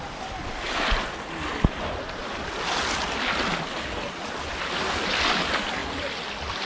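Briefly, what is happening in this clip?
Water splashing and sloshing in shallow water as many people wade and plunge bamboo polo fish traps down into it.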